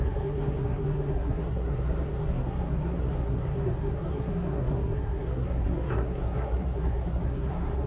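Tugboat's diesel engines running steadily under tow load, a constant low drone with a steady hum, heard from inside the wheelhouse.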